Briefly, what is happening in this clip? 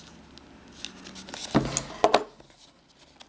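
Handling of a small cardboard product box and its packaging: faint rustling.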